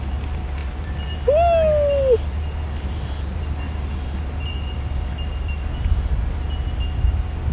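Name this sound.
outdoor ambience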